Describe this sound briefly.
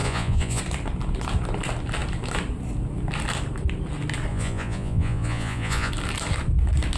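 Plastic biscuit bag and small foil-wrapped biscuit packs crinkling and rustling as a child's hands rummage through them, in irregular short crackles.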